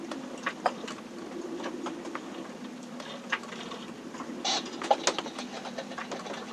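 Sailboat creaking and knocking as it works in a storm, heard from inside the cabin: a steady low rushing with scattered irregular clicks and creaks, and a brief louder clatter about four and a half seconds in.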